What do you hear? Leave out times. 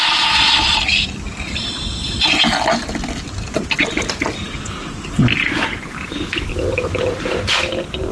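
Cooling-system pressure tester being released on the Jeep's coolant filler.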